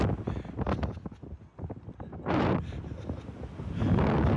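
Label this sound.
wind noise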